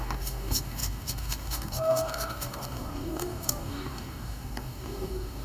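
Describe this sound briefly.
Sharp plastic clicks and handling of a PlayStation 4 DualShock 4 controller as its shell halves are pressed together and the body is handled, with a few faint short squeaky tones over a low steady hum.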